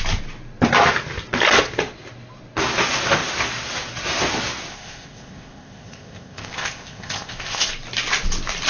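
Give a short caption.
Crinkling and rustling of cardboard boxes and foil trading-card packs being handled, opened and torn open by hand.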